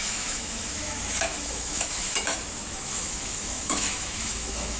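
A metal spoon stirring drumstick and brinjal pieces in a stainless steel pan, with a few scrapes and knocks against the pan over a faint steady sizzle as the vegetables sauté with ginger-garlic paste.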